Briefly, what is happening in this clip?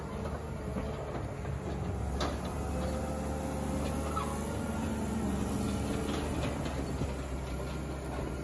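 Caterpillar 930K wheel loader's diesel engine running steadily under load as it pushes a snow bank, with a few sharp knocks along the way.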